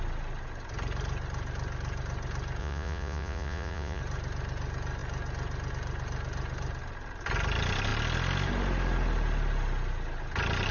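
Small diesel engine running with a steady rapid beat, getting louder and rising in pitch twice in the second half.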